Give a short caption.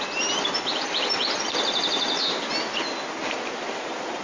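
Birds calling, faint: small songbirds chirping and trilling.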